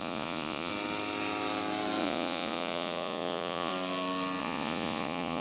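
Propeller engines of several large-scale radio-controlled model aircraft flying together, their overlapping drones sliding gently up and down in pitch as the planes pass, a little louder after about two seconds.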